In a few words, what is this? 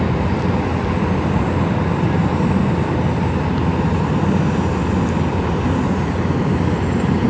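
traffic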